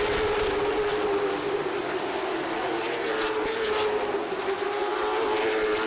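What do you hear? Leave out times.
NASCAR Late Model stock car's V8 engine running loud at racing speed, its pitch holding nearly steady with only slight wavering.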